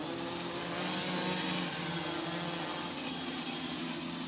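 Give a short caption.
FPV quadcopter's brushless motors and propellers buzzing steadily in flight, the pitch shifting a little as the throttle changes, over a hiss.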